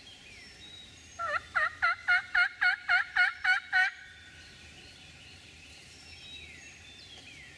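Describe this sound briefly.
Wild turkey calling.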